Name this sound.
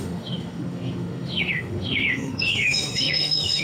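bird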